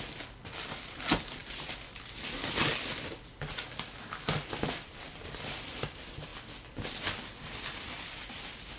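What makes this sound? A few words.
plastic wrapping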